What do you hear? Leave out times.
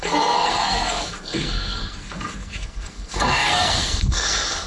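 A person's breathing.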